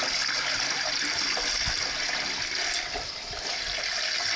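Oil glugging and trickling from a metal can through a plastic funnel into a tractor's filler pipe. The pipe is filled almost to the neck and the funnel is brimming.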